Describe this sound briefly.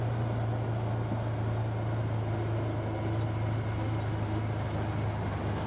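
ATV engine running steadily under way at a constant pace, with a low, even drone and tyre noise from the gravel track.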